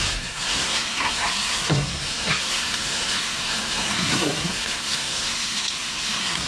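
Steady hiss with a few sharp metallic clicks and knocks as a three-jaw lathe chuck is turned by hand and the work in it is handled.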